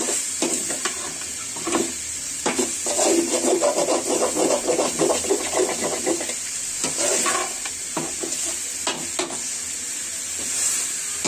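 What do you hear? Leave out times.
Metal spoon stirring and scraping masala-coated chicken pieces around a metal pan on a gas burner, with repeated clinks and scrapes over a steady sizzle, as the meat and spice paste are sautéed together.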